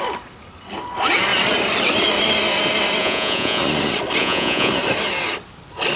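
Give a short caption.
Electric motor and geartrain of an Axial SCX10 II RC crawler whining as it drives through mud and stream water, its pitch wavering with the throttle.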